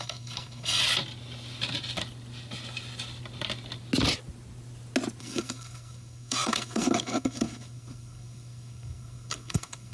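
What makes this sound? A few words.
plastic wrap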